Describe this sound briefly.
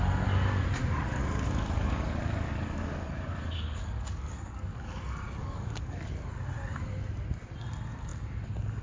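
Indistinct voices over a steady low rumble of outdoor background noise, with a few faint clicks.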